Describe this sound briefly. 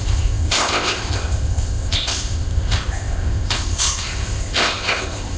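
Short-order cook line at work: metal utensils scraping and clinking against the flat-top griddle and plates, with several sharp clanks, food sizzling on the griddle and a steady low hum underneath.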